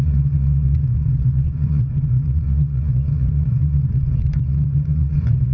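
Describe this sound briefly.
Steady low rumble of road and wind noise from travelling along a road, with scattered light clicks.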